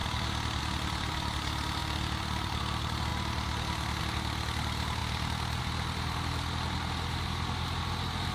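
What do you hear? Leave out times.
Fiat 480 tractor's three-cylinder diesel engine running steadily under load, driving a wheat threshing machine through its PTO, together with the thresher working in one even drone.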